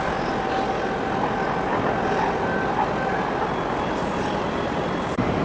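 Steady outdoor harbour-side noise: a low rumble of distant engines and traffic with a faint steady whine, and a short click near the end.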